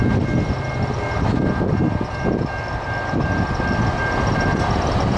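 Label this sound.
train horn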